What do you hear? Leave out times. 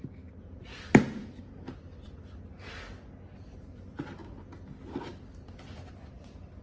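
Hard plastic toy case being unpacked by hand.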